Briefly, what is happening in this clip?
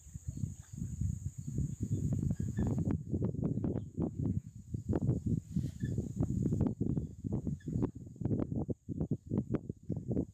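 Wind buffeting the microphone in loud, gusty, irregular rumbles, over a faint steady high-pitched drone.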